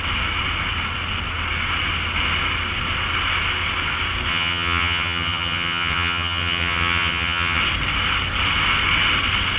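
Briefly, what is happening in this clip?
Yamaha Super Ténéré's parallel-twin engine running at a steady cruising speed on a dirt road, with heavy wind noise on the bike-mounted microphone.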